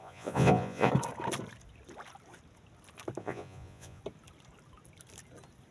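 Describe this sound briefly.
Handling noise on a small wooden outrigger fishing boat at sea: water lapping at the hull and scattered clicks and knocks as a handline and bait are worked over the side.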